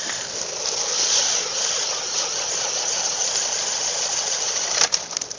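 Electric radio-controlled truck running on asphalt: a steady high hiss that builds over the first second and holds. A few sharp clicks about five seconds in.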